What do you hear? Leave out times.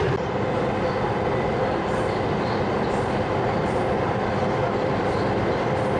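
Yamanote Line electric commuter train running on the track, a steady running noise with faint high ticks now and then.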